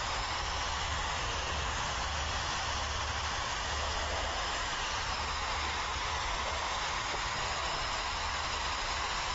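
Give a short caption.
Paint spray gun spraying finish coat, a steady hiss of air and atomised paint with a low hum underneath.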